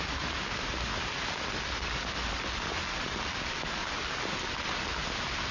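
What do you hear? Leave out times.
Pouring rain: a steady hiss, with sharp taps of single drops striking close to the microphone now and then.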